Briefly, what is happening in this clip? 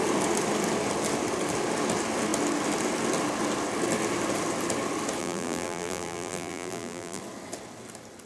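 TOMIX N-gauge DE10 diesel locomotive and container wagons running on model track.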